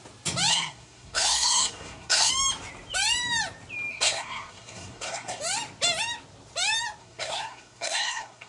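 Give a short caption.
Juvenile Australian magpie begging calls.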